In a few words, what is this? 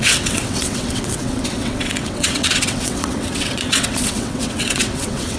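vegetable peeler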